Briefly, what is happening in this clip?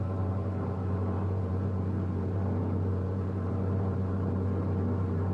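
Helicopter running steadily, a low droning hum that slowly grows a little louder.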